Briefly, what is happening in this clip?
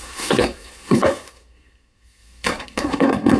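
Plastic cosmetic bottles, jars and tubes clicking and knocking against each other as hands rummage through a drawer full of skincare products.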